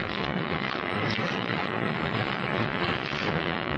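Steady background rumble of outdoor noise, with a few light clicks about a second in, around one and a half seconds in, and again past three seconds.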